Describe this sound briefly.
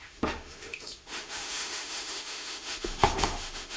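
A sponge scrubbing a plastic colander in soapy sink water, in several rubbing passes with two sharp knocks of the colander.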